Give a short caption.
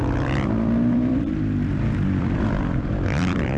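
Yamaha YZ250 two-stroke dirt bike engine heard from on the bike, revving up and down quickly as the throttle is worked.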